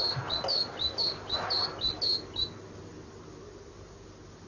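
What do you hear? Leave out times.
A bird chirping.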